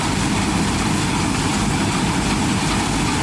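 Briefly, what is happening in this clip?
Combine harvester running steadily while threshing rapeseed: a loud, even engine and machinery drone that holds the same pitch throughout.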